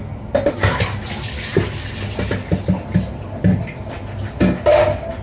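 Water poured off steeped asparagus from a plastic bowl into a kitchen sink, splashing for a second or two from about half a second in. It is followed by a few knocks of the bowl against the sink, the loudest about four and a half seconds in.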